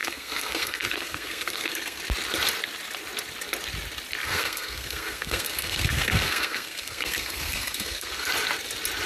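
Footsteps on a dirt and gravel trail: faint, irregular crunches and clicks, mixed with the phone being jostled in the hand.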